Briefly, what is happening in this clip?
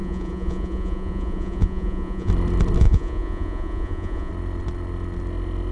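Motorcycle engine running at a steady cruising speed.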